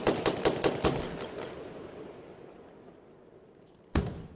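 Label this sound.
pyrotechnics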